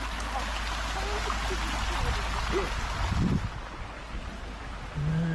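Steady rushing wind and road noise over a low rumble, as from a moving open-sided vehicle. It swells into a loud low thump about three and a half seconds in and then drops away. A short low hum follows near the end.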